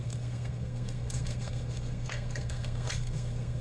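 A baseball card being slid into a plastic sleeve and a rigid plastic top-loader: soft rustling and sliding of card and plastic, with two sharp plastic clicks less than a second apart past the halfway point, over a steady low hum.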